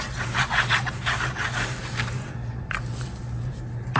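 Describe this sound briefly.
Cardstock being handled and pressed together on a craft mat: faint rubbing and scraping of paper.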